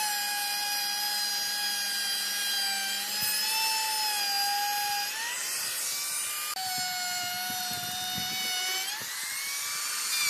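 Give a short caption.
Makita trim router running at high speed, a high whine whose pitch sags and recovers again and again as the bit takes load cutting into a wooden disc.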